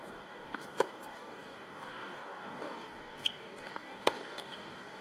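Tennis rally on a hard court: sharp pops of the ball off racket strings and court, about five in all, the loudest about half a second in and a little over three and a half seconds in.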